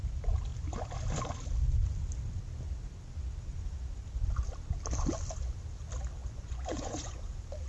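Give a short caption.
A hooked fish splashing and thrashing at the water's surface as it is played in close to the shore and grabbed by hand.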